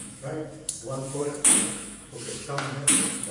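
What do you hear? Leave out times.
A table tennis bat repeatedly strikes a ball held on a homemade spring-loaded wire trainer, in alternating forehand and backhand strokes.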